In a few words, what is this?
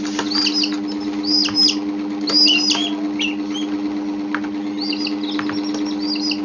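chick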